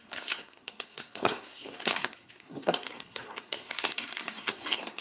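Shiny foil blind-bag packet crinkling in the hands as it is torn open, a run of irregular crackles.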